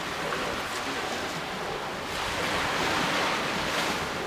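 Small sea waves breaking and washing onto a pebbly beach in a steady wash, swelling a little louder about two and a half seconds in.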